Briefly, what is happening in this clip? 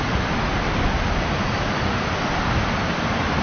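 A mountain creek rushing steadily, an even hiss of water.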